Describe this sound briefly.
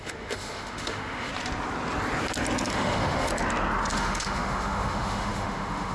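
A car passing on the road.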